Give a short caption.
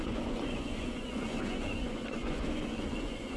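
Santa Cruz Bronson mountain bike rolling fast down a dirt singletrack: a steady rush of wind over the camera microphone mixed with tyre noise on the dirt and small knocks and rattles from the bike.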